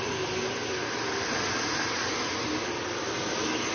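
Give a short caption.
Handheld hair dryer running steadily, blowing air through long hair; its level dips slightly now and then as it is moved around the head.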